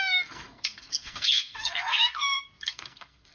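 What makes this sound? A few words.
parakeet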